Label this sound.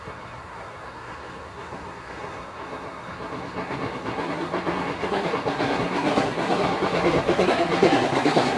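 steam locomotive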